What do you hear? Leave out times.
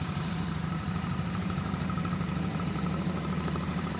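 Royal Enfield Shotgun 650's 648 cc parallel-twin engine idling steadily, heard through its exhaust.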